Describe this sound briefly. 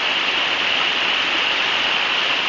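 Steady rush of river water, an even hiss with no distinct events.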